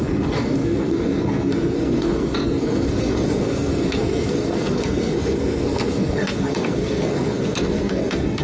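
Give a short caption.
Cooking utensils knocking and clacking irregularly at a street-food stall, over a steady low background din.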